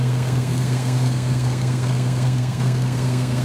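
A steady, unchanging low mechanical drone, like a running engine.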